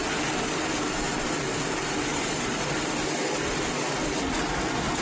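Steady machinery noise from a running hot-air popcorn production line: motors, fans and conveyors making an even, unbroken whir with no distinct beat.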